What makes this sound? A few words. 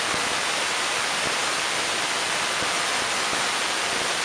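Tesla coil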